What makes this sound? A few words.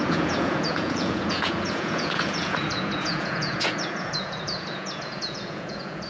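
bird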